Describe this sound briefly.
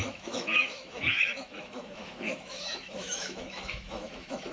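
Piglet squealing loudly in repeated bursts while held down and castrated with a blade, a sign of its distress and pain.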